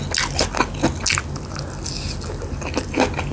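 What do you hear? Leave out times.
Close-miked chewing of a bite of grilled pork barbecue skewer.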